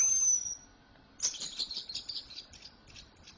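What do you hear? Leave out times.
Cucak ijo (greater green leafbird) singing 'gacor', nonstop: rapid phrases of sharp, high chattering notes broken by short pauses.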